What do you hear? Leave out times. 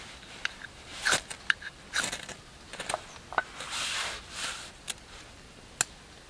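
Dry wood shavings and bark crunching and rustling as they are handled, and a knife spine scraped along a ferro rod in a series of short, sharp rasps to throw sparks into the tinder.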